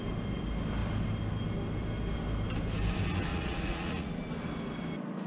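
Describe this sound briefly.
Metalworking shop noise over a steady low hum, with a few sharp knocks and two short bursts of hiss.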